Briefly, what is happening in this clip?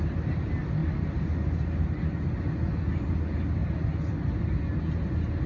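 Airbus A321-200 engines and airflow heard from inside the passenger cabin during the climb after takeoff: a steady, loud, deep drone.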